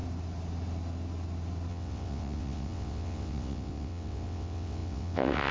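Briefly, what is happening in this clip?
Single-engine Cessna's piston engine and propeller droning steadily in flight.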